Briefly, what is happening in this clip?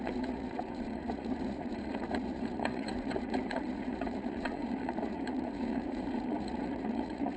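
Steady rolling rumble and rattle of a vehicle riding over a brick-paved path, with a low steady hum and many small knocks from the bumps in the paving.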